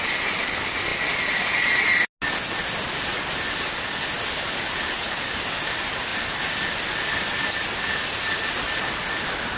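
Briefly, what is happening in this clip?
Tokaido Shinkansen N700-series train passing through the station at high speed.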